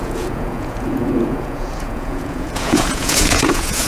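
Mostly quiet at first; then, from about three seconds in, a run of loud, irregular cracking and crunching knocks as an upturned black bucket gives way under a foot stepping onto it, the foot going right through into the creek water.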